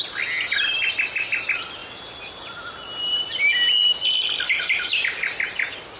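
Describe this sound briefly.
Birds calling and singing, many short chirps, buzzy trills and high whistles overlapping one another without a break.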